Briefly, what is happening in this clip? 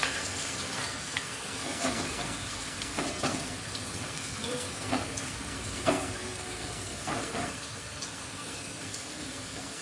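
Alu vadi slices deep-frying in hot oil in a kadhai, with a steady sizzle. Now and then come sharp clicks and taps as a slotted metal spoon moves the pieces against the pan.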